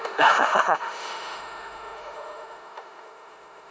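A few words of speech, then a faint hiss of wind and tyre noise that fades away as the motorcycle slows to a stop in a parking spot. A faint steady high-pitched whine runs underneath.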